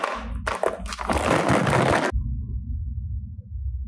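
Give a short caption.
Plastic toys being handled close to the microphone.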